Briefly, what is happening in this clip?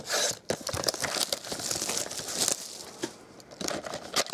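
Plastic shrink wrap and foil trading card packs crinkling and crackling as sealed card boxes are unwrapped and opened, with the packs rustling and scraping as they are handled and stacked. The crackling is irregular and dense, full of sharp little clicks.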